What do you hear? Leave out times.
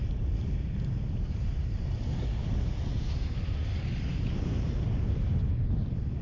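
Steady heavy wind buffeting on the action camera's microphone, a deep rumble over the rush of sea water under a wingfoil board.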